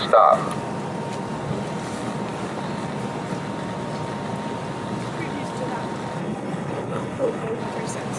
Muhlenberg College Crosswalk, West Chew Street, Allentown, PA, USA - Chew St. Crosswalk
recording of the automated crosswalk that goes between the two sides of chew street. This crosswalk warns pedestrians to be careful when crossing the street